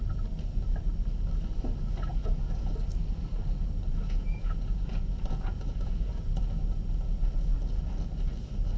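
A steady low rumble, with faint, scattered scratches and ticks of a pen writing on paper.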